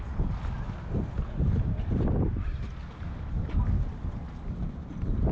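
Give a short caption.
Wind buffeting the microphone in uneven gusts: a deep, rumbling roar that swells and fades.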